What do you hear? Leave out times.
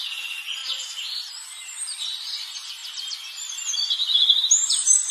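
Small aviary finches singing and calling.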